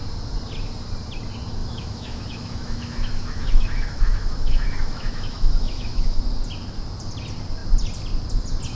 Praia do João Paulo
Birds of Florianópolis at 6am. One can hear the backgroud sound of the highway.
Florianopolis, Brazil, Birds